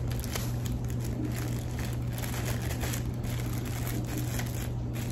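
Soft crinkling and small clicks as a wooden bead garland and its packaging are handled, over a steady low hum.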